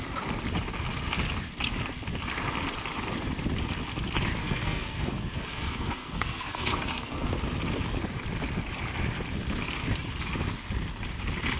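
Mountain bike rolling fast down a dirt forest trail. Wind buffets the microphone over a steady rumble of tyres on the ground, with a few sharp clicks and rattles from the bike over bumps.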